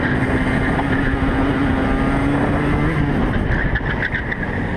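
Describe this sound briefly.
Racing kart's two-stroke engine heard from on board at race pace.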